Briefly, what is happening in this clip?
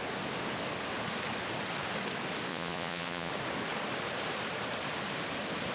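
Arkansas River floodwater rushing through the open spillway gates of a lock and dam: a loud, steady, unbroken rush of turbulent water.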